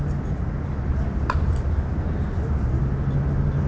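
Steady low hum, with a single small click about one and a half seconds in.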